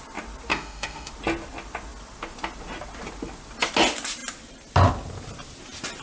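Two sharp knocks about a second apart, a little past the middle, amid faint scattered clicks of parts being handled.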